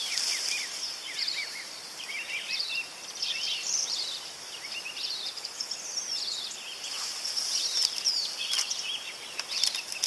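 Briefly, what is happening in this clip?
Birds chirping and calling outdoors, many short calls after one another over a steady high hiss.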